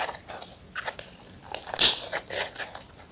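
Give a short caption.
Glitter slime with foam beads being squeezed and kneaded by hand: crackly, crunchy squishing with small pops.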